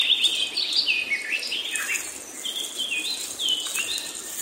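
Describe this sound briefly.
Birds chirping and singing continuously, many quick high chirps and trills overlapping, with a few faint clicks.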